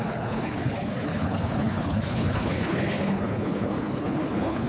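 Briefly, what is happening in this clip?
City street ambience: road traffic with people talking nearby.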